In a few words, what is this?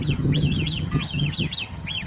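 grebe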